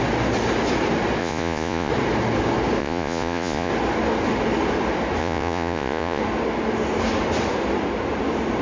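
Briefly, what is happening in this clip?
Yokohama Blue Line subway train with a Mitsubishi IGBT-VVVF inverter pulling away.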